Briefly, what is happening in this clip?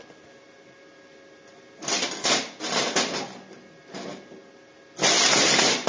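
Flux-core arc welding on 2 mm steel sheet with a Parkside PIFDS 120 B2 welder.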